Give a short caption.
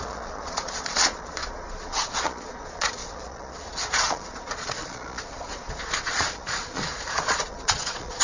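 Plastic tarot cards being handled and shuffled in the hands.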